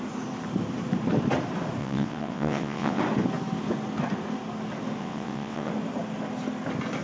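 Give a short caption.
Sumitomo tracked excavator's diesel engine running steadily, with irregular sharp clanks and knocks of the bucket against rocks and rubble as it digs.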